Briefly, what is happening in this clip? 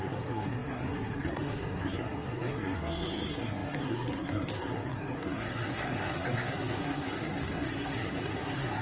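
A steady mechanical hum with a constant low rumble, and a few faint clicks from hand tools and plastic parts being handled.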